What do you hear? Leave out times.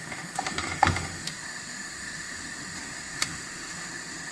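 Wooden spoon scraping and knocking against an aluminium frying pan while mashing cooked cauliflower florets into a tomato and pancetta sauce, with scattered taps.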